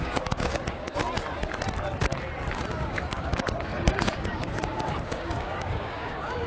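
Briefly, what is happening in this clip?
Sideline voices of players and spectators calling and chattering at a distance, with scattered clicks and knocks.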